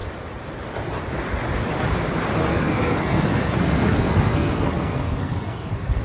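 Surf washing onto a rocky shore: a wave swells up, peaks about halfway through and falls away, with some wind on the microphone.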